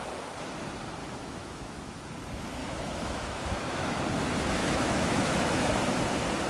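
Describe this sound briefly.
Small sea waves breaking and washing up a pebble beach.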